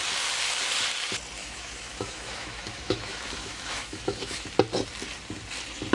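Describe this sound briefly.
Shredded chicken, spring onions and chillies sizzling in a hot metal wok while a spatula stirs and scrapes them against the pan.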